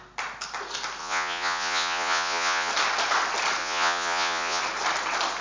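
Congregation applauding, starting about half a second in and going on steadily.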